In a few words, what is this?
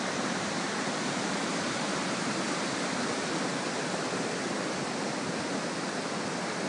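stream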